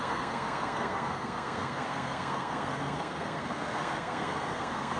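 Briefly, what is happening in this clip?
Street traffic noise.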